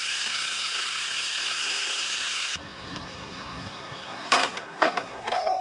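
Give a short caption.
Radio-controlled car running flat out.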